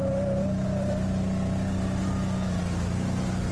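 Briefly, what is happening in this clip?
Quad bike (ATV) engine running under way, its pitch shifting as it goes.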